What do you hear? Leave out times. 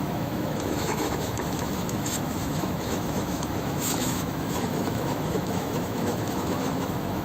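Ballpoint pen writing on paper: faint scratching strokes with a few light taps.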